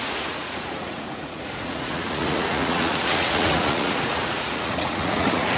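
Surf washing onto a beach, an even rush of noise that builds up again about halfway through, with wind on the microphone.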